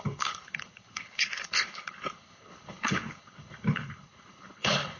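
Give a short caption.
Eggs tapped against a wooden bowl and broken open, a scatter of separate knocks and clicks.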